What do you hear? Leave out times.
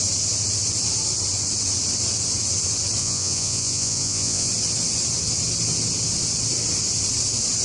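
Cicadas singing in a steady, high-pitched chorus, with a faint low hum underneath.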